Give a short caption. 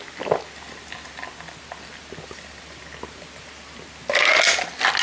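Close-miked biting and chewing of a KFC Big Crunch fried chicken sandwich, the breaded chicken crunching in a run of small crackles.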